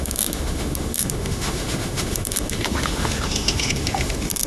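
Water splashing and trickling against the side of an inflatable packraft, as a hooked pike thrashes at the surface. Scattered small clicks and rubs come from the rod and reel being handled, with a short burst of splashing near the end.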